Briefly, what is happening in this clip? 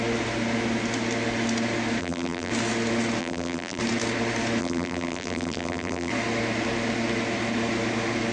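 Plastic bag and foil component wrappers crinkling and crackling as they are opened and handled, over a steady electrical hum.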